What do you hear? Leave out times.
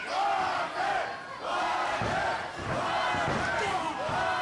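A wrestling arena crowd shouting and yelling, many high voices calling out over one another.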